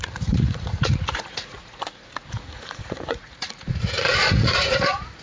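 A hand squeezing and mixing a wet banana panchamirtham in a steel bowl: irregular wet squelches and sharp clicks, with a longer, louder squishing stretch a little past the middle.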